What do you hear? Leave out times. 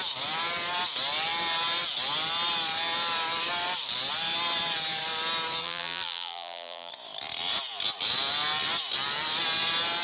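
Stihl MS 381 two-stroke chainsaw cutting into a tree trunk at high revs, its pitch wavering as the chain loads up in the wood.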